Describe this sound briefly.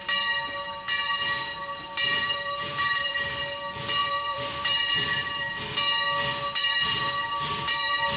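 Steam locomotive No. 331 arriving: its bell rings steadily.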